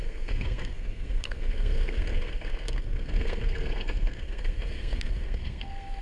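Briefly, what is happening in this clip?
A downhill mountain bike rolling fast over gravel: a steady rumble of tyres and wind, with occasional sharp clicks and knocks from the bike.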